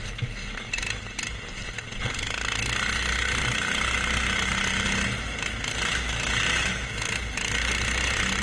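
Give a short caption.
Subaru EX17 single-cylinder go-kart engine running under throttle as the kart is driven.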